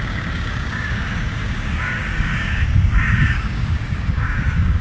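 Steady low outdoor rumble of traffic and wind, with three short, harsh calls about one and a half, two and a half and four seconds in.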